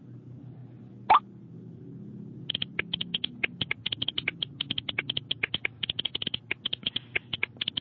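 iPhone incoming-message pop, one short rising blip, about a second in. From about two and a half seconds in, rapid iPhone keyboard clicks as a long reply is typed, stopping shortly before the end.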